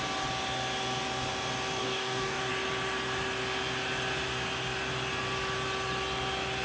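Isuzu water-cannon tanker truck spraying: a loud, steady rush of the high-pressure water jet over the constant hum of the truck's engine and pump, with a few held tones.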